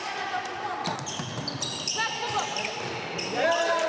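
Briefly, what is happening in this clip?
Handball bouncing on a wooden gym floor during play, amid shouting voices of players and onlookers, with the echo of a large sports hall.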